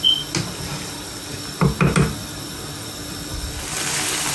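Wooden spoon knocking against a stone-coated frying pan as liver masala is stirred: one knock about half a second in and three quick knocks around two seconds in. Near the end, the steady sizzle of the masala frying over high flame comes up.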